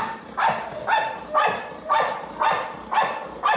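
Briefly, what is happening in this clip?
A Belgian Malinois protection dog barking at a decoy holding a bite sleeve, a steady guard-bark exercise.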